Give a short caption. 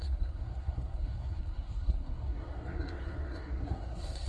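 Low steady rumble with a few sharp clicks of the wire-mesh colony trap being handled.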